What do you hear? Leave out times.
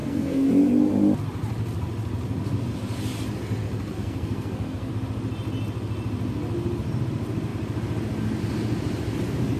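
Road traffic: car and motorcycle engines running and passing as a steady low rumble.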